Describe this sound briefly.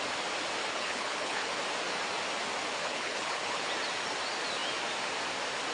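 Steady rushing of running water, an even unbroken hiss, with a few faint high chirps now and then.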